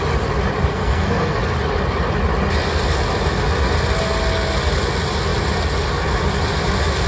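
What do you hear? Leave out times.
Steam shovel working hard at its stack, throwing sparks.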